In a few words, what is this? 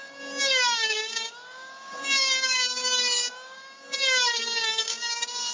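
electric planer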